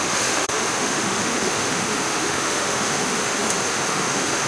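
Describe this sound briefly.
Steady rushing of running water, like a forest stream.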